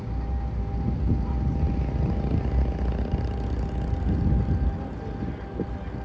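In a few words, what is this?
engine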